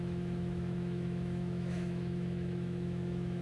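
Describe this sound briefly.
Turbocharged 1.5-litre four-cylinder engine of a Fiat Premio droning at steady revs while cruising, heard from inside the cabin.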